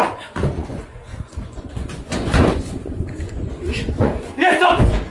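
Wrestlers' bodies slamming onto the ring mat, heard as two heavy thuds about halfway through and near the end, after a dive from the top rope.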